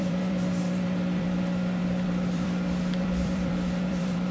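Monarch 10EE lathe running with a steady, even hum that holds one low pitch with overtones throughout.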